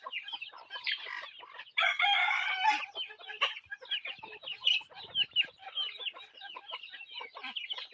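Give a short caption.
A flock of chickens clucking continuously, many short overlapping calls.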